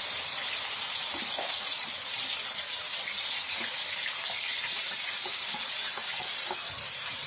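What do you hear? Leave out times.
Ground chili spice paste frying in hot oil in a steel wok.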